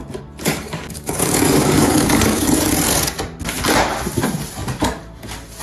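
Cardboard shipping box being opened by hand: the plastic strapping cut, then scraping and rustling as the flaps are pulled apart, with a few sharp snaps, the loudest about four seconds in.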